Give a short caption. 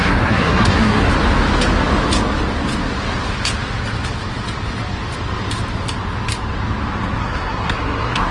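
Road traffic going by.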